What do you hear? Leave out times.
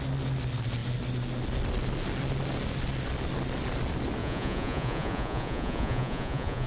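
Yuneec Q500 4K quadcopter's electric motors and propellers, a steady loud drone of a few low pitches that shift slightly, with wind rush on the microphone.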